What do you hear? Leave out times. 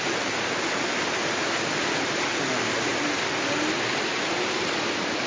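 Waterfall pouring over rocks into a swimming pool: a steady, even rush of falling water.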